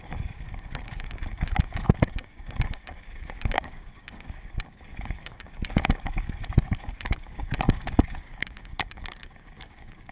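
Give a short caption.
Mountain bike descending a dirt downhill trail at speed: a continuous rumble of tyres on packed dirt, broken by frequent irregular knocks and rattles as the bike hits bumps and jumps.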